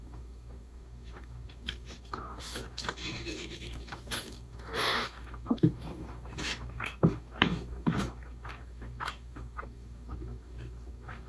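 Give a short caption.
A person chewing a mouthful of spicy stir-fried noodles up close.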